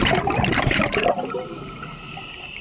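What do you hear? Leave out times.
Underwater scuba breathing through a regulator.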